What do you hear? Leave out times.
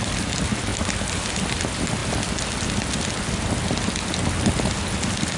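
Steady rain falling, with a wood fire in a fireplace crackling and popping in sharp, irregular snaps throughout.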